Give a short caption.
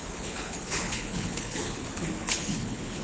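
A scattered series of short, sharp clicks and knocks at uneven intervals over a steady background noise.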